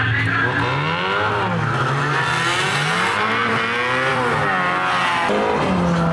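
Several 1500cc banger race cars revving and accelerating around a shale oval, their engine notes rising and falling and overlapping; near the end one engine holds a long, slowly falling note.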